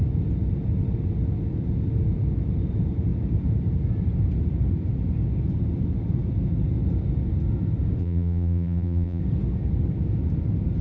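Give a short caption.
Steady rumble of airflow and engines inside the cabin of an Airbus A320 airliner on descent.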